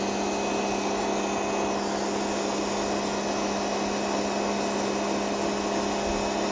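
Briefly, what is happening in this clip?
Kärcher K2 1400-watt electric pressure washer running steadily under load, its motor and pump humming evenly while the multi-lance's jet hisses onto concrete paving slabs.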